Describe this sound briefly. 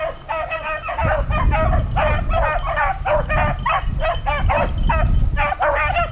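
A pack of beagles in full cry: many overlapping short baying calls in quick succession, the sound of hounds running a rabbit's track.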